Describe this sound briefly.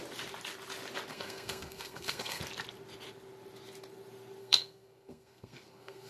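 Handling noise of a phone and a plastic drink bottle: uneven rustling.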